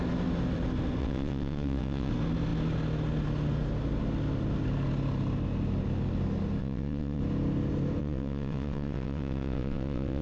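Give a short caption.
BMW R1250GS boxer-twin engine running through an SC-Project SC1-R GT aftermarket exhaust under riding load, its revs rising and falling steadily as the bike is ridden along a winding road.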